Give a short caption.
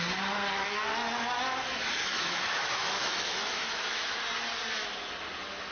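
A supercar accelerating past on a wet track.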